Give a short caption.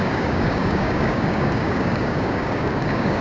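Surf on a sandy beach, a steady rushing wash of waves.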